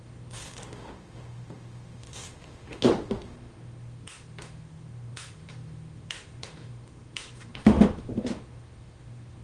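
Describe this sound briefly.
Small pieces of art glass being cut and shaped with hand tools: irregular sharp clicks and short scratchy snips.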